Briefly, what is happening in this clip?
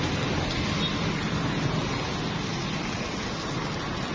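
Passing street traffic.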